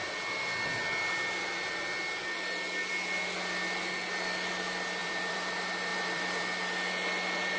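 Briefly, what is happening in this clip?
Polymake 400 W handheld electric air blower running steadily with a rush of air and a high whine.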